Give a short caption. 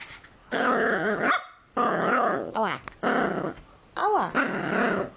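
Yorkshire terrier growling in play at a hand that teases it, in several long bouts with a couple of short yips mixed in.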